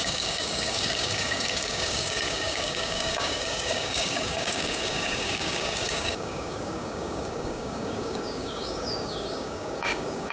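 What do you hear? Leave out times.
A wooden spoon stirring food in a small metal camping pot, clicking and knocking against the metal.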